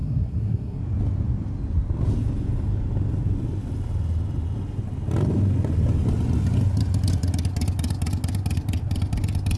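Harley-Davidson Sportster's V-twin running through Firebrand Rip-Rod slip-on mufflers as the motorcycle rides past: a low exhaust rumble that swells as the bike comes closest about five and a half seconds in, then carries on as it pulls away.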